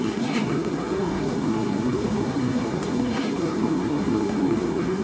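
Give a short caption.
Gas forge burner running steadily while a hammer strikes red-hot stainless steel wire on an anvil, flattening it. A few single blows.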